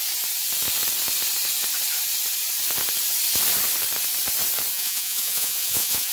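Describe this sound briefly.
Dried red chillies frying in hot oil in a steel kadai, sizzling steadily with scattered crackles and pops.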